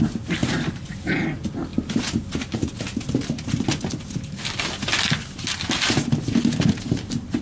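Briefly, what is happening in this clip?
Four-week-old border collie puppies play-fighting, with little growls and yips over the scuffling and rustling of their paws on newspaper and towels.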